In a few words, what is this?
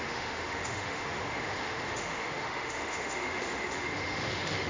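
birds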